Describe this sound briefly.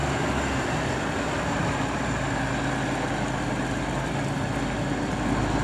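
JCB Fastrac 8250 tractor's diesel engine running steadily as the tractor drives, its note shifting in pitch a couple of times.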